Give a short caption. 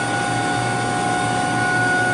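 Haas VF-3 CNC vertical machining center running steadily: an even mechanical hum with several steady whining tones, unchanging throughout.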